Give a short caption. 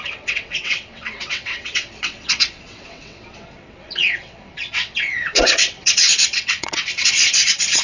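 A wooden spatula scrapes and taps in a nonstick frying pan as wet grated carrots are stirred.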